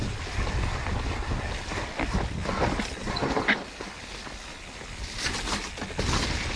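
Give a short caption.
Wind buffeting the mountain bike's camera microphone as it rides, with the tyres running over a wet, rough dirt trail and the bike knocking and rattling over bumps.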